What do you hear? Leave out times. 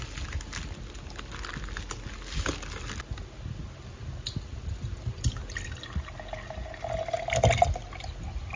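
A thick green drink poured from a plastic bag into a glass: liquid splashing and running into the glass, with crinkling and clicks from the bag being handled.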